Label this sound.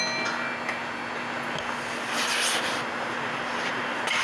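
train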